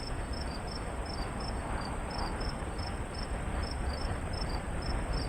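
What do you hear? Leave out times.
Insects chirping in a fast, even rhythm, with a constant high-pitched whine above it, over a faint low rumble.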